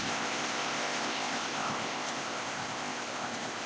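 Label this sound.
rain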